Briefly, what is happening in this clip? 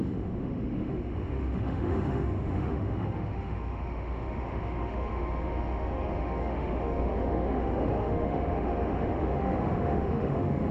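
Kobe Municipal Subway 6000-series train running at speed through a tunnel, heard from inside the car: a steady, loud rumble of wheels on rail, with no station stop.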